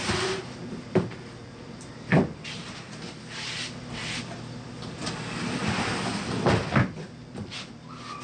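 Knocks, creaks and scraping as a tall pine-board rack holding plastic tubs is tipped over and set down on its side: several sharp knocks, the loudest about two seconds in, with stretches of scraping and shuffling between them.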